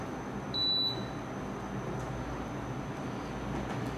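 Air conditioner giving one short, high beep about a second in as its temperature setting is turned down, over the steady hiss and hum of the unit running.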